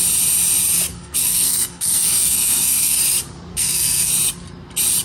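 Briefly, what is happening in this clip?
Aerosol spray-paint can hissing as gloss black paint goes on in passes.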